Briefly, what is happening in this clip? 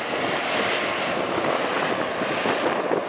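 Airbus A319's twin jet engines running at taxi power.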